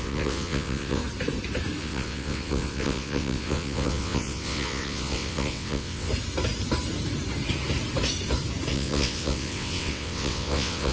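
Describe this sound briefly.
Freight train of tank cars and gondola cars rolling past: a steady rumble of wheels on the rails with a dense clatter of wheel sets over the track.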